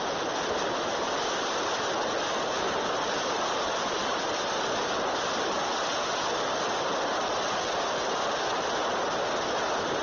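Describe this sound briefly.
Steady rush of wind and road noise on the microphone of a camera riding along a road at speed, with no distinct engine note.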